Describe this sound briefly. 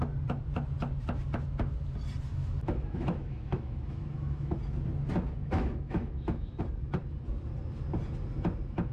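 Cleaver chopping pork on a chopping block.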